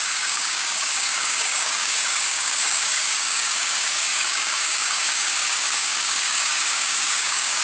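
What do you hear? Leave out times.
Chicken pieces deep-frying in a pot of hot oil: a steady, dense sizzle. Some of the oil has just been ladled out, and the chicken is frying better for it.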